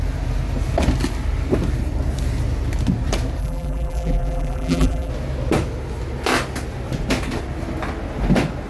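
Footsteps and irregular knocks, about ten over the span, as a person in safety boots walks and climbs through an enclosed free-fall lifeboat, heard over a low steady hum.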